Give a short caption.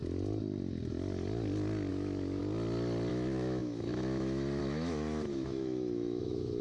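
Small single-cylinder four-stroke Kawasaki KLX trail bike engine being ridden hard, its pitch rising and falling without a break as the throttle opens and closes.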